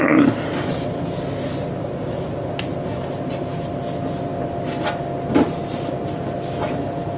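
Tempered-glass side panel of a PC case being handled: faint rubbing and a single sharp knock about five seconds in, over a steady faint hum.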